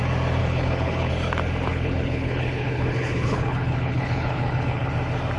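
Idling diesel truck engine: a steady low drone that holds unchanged, with a few faint clicks over it.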